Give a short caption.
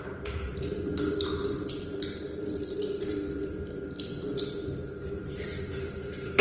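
Thin stream of water poured onto slices of raw deer meat on a plate, splashing and dripping with many small irregular patters.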